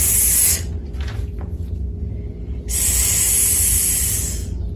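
A voice hissing a long "sss", the sound of the letter S, twice: about a second at the start, then again for about two seconds a little past the middle.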